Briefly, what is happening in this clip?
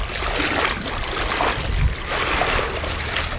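Legs wading through shallow seawater, with irregular splashing and sloshing over a steady low rumble of wind on the microphone.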